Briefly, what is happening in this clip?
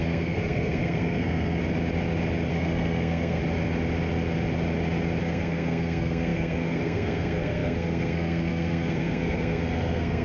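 Piper PA-22 floatplane's single piston engine and propeller running steadily in flight, a constant drone with no change in pitch, heard from a camera mounted outside on the float.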